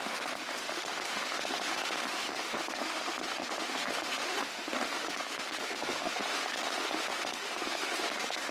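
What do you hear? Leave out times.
Steady rain falling on leaves, with many sharp individual drop hits scattered throughout.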